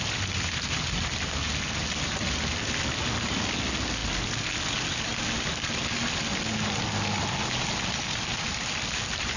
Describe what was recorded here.
Recorded with onboard Zoom H4n microphones. The sound of one of the Park avenue fountains as well as some birds from a bird feeder nearby.